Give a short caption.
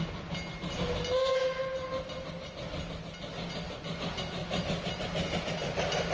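Narrow-gauge steam train running past close by, its carriages clattering over the rail joints.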